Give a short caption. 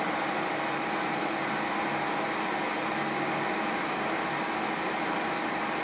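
Otis scenic elevator cab travelling slowly, its drive giving a steady hum with a few constant tones.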